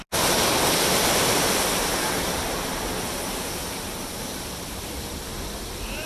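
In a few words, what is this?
ocean surf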